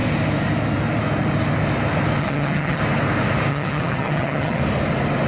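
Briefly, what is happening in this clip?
Claas 218 combine harvester working through a standing cereal crop, its engine and threshing machinery making a loud, steady, constant low drone.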